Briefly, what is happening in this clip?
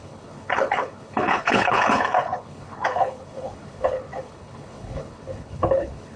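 Irregular knocks and clicks of a container being handled.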